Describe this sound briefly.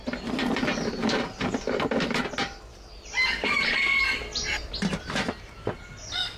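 Village chickens.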